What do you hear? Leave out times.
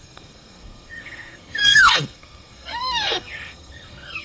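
Cow elk mews and chirps: about twenty short, high calls, each sliding down in pitch, coming singly and in quick runs of two or three.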